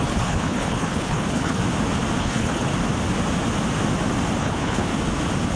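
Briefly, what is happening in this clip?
Floodwater rushing through the open gates of a dam spillway: a dense, steady roar of water.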